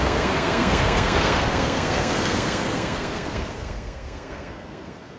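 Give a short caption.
Ocean surf.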